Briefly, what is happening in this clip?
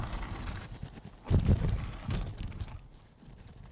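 Mountain bike jolting over a rough gravel trail: irregular knocks and rattles, with uneven gusts of wind rumbling on the microphone.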